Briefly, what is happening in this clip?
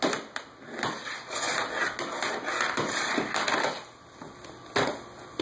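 Plastic DVD cases knocking and clattering as they are pulled off a shelf and dropped onto a wooden floor: a rapid run of sharp knocks.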